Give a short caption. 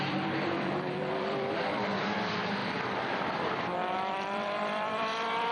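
1960s racing saloon cars passing at full throttle.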